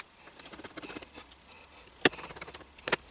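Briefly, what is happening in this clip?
A precision screwdriver driving small screws into the frame of a resin printer vat's FEP film: short runs of fine rapid ticking broken by several sharp clicks.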